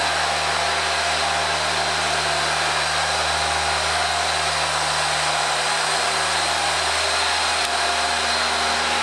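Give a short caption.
2003 Kawasaki ZZR1200's inline-four engine idling steadily.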